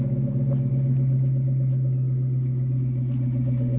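Ford Crown Victoria's custom V8 idling steadily, heard close to its exhaust tip.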